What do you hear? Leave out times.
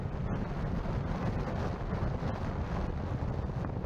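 Steady wind rushing and buffeting on the microphone of a camera riding in a moving vehicle, a loud even rumble with the vehicle's running noise underneath.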